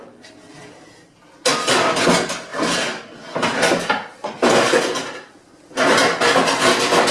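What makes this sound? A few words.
pots and pans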